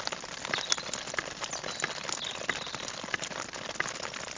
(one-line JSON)
{"title": "Pourcharesses, France - Frozen stream", "date": "2016-04-28 06:10:00", "description": "The Lozere Mounts. Early on the morning, slowly the sun is awakening. I'm shivering because of cold. This is a small stream, with a large part completely frozen.", "latitude": "44.40", "longitude": "3.86", "altitude": "1487", "timezone": "Europe/Paris"}